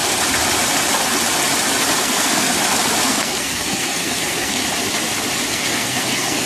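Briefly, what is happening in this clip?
A small travertine waterfall: thin streams of spring water falling and splashing steadily down mossy travertine ledges.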